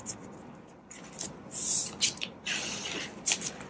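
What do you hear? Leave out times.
Polymer banknotes rustling and sliding as a stack of Canadian $100 bills is handled and slipped into a cash envelope, in a few short bursts with quieter gaps between.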